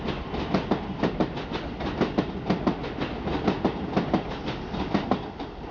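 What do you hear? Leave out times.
Hokuso Railway 7500-series electric commuter train pulling out: a steady electric whine gives way to a tone rising in pitch as it accelerates.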